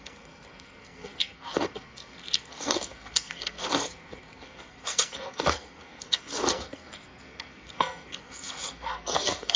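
Wide flat noodles in chili oil being slurped and chewed: a run of short, wet slurps and mouth sounds, roughly one a second.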